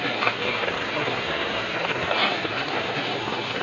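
Irrigation water gushing from a pump outlet and splashing down onto wet ground: a steady rushing spray.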